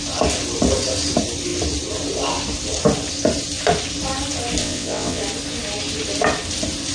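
Sake and soy pan sauce sizzling gently in a frying pan while a pat of butter is stirred in with a spatula to thicken it. Scattered sharp taps and scrapes of the spatula against the pan.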